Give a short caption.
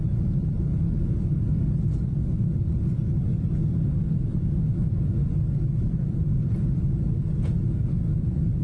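Jet airliner cabin noise during the climb after take-off: a loud, steady low rumble of the engines and rushing air, heard from a window seat inside the cabin.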